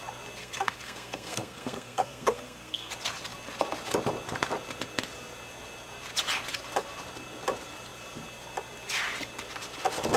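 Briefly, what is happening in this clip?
Stamp album pages in a three-ring binder being handled and turned: paper and plastic-mount rustles with soft taps, in scattered bursts.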